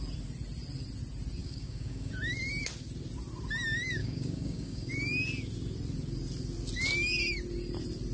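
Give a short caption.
Crested serpent eagle chick giving begging calls as it is fed.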